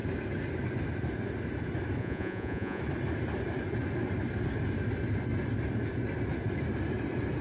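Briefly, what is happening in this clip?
Heavy freight train of open-top gondola wagons rolling past, its steel wheels clattering and rumbling on the rails in a loud, steady noise.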